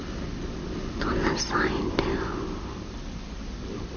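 A brief whisper about a second in, lasting about a second, with a soft click near its end, over a low steady hiss.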